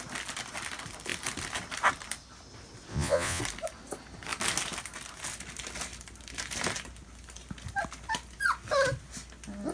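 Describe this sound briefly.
Airedale terrier puppies treading and nosing on bubble wrap: the plastic crinkles and crackles in many small snaps.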